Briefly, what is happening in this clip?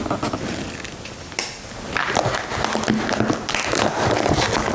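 Plastic wrap and packing tape being cut and ripped off a cardboard shipping box, a rough crinkling and crackling of plastic and cardboard.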